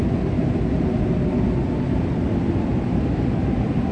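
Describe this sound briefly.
Running noise inside a Suin–Bundang Line electric subway car: a steady rumble from the wheels and track.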